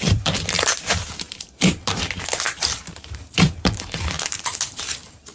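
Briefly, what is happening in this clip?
Thick, sticky slime being kneaded, stretched and pressed by hand against a tabletop: irregular wet pops and crackles as it is worked, with a few short pauses.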